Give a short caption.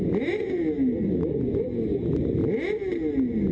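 Sport motorcycle engines revving in a crowd, several blips of the throttle in turn: each one rises quickly in pitch and falls back more slowly, with a few sharp clicks in between.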